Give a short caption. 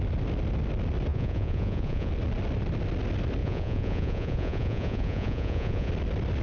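Car being driven at speed on a racetrack: engine running under load, mixed with heavy wind buffeting on the microphone.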